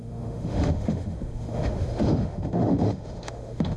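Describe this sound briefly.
Irregular knocks, clatter and rustling of gear being handled against a plastic kayak hull, over a low steady hum.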